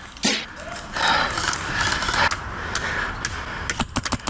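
Airsoft gun shots: two sharp cracks at the start, a stretch of rustling, then a quick run of about six shots near the end.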